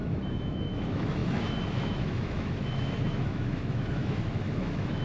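Harbour passenger ferry pulling away from a wharf: a low engine rumble and propeller wash churning the water, with wind buffeting the microphone. A short, high beep repeats about once a second.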